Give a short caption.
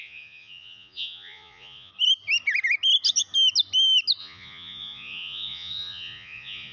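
Oriental magpie-robin singing.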